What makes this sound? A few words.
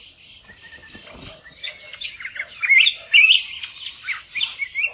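bulbul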